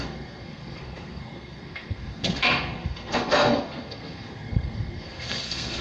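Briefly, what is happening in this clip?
Kitchenware clattering: scattered knocks and clanks of dishes and utensils.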